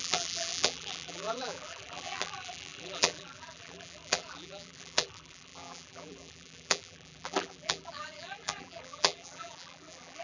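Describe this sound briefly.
A heavy fish knife chopping through raw tuna into a thick wooden chopping block.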